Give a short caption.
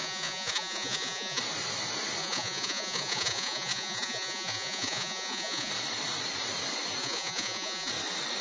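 Esky Co-Comanche coaxial RC helicopter's small electric motors and rotors whirring steadily in flight. A high, slightly wavering whine sits over an even hiss.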